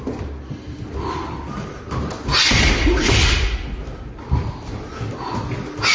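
Boxing gloves punching a hanging heavy bag: sharp slaps and thuds, two hard blows in quick succession a little over halfway through and another near the end, with lighter hits between.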